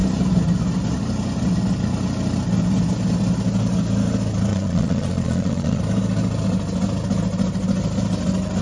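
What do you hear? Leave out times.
Twin-turbo 2014 Dodge Viper's 8.4-litre V10 being started.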